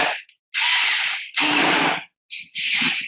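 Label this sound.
electric screwdriver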